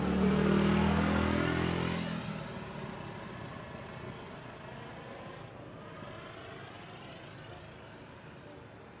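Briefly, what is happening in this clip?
Road vehicles passing close by one after another.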